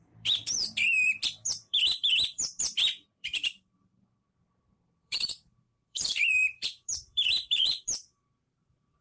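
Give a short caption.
Orange-headed thrush (anis merah) singing loud phrases of sharp, sweeping whistled notes.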